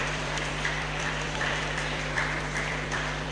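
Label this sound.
applause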